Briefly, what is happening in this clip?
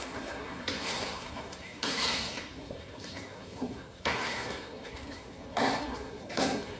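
Metal cooking utensils clanking against a wok and pot.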